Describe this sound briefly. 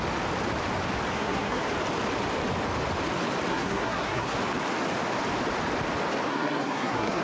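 Rushing river water, a steady hiss of current.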